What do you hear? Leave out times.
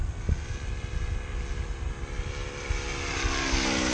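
Model airplane's Magnum 30 four-stroke engine and propeller in a low flyby, growing louder as it approaches.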